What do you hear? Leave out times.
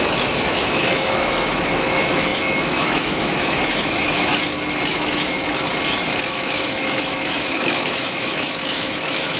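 Cable-making machinery running: steady mechanical noise with several held whining tones over a constant rattle of small clicks.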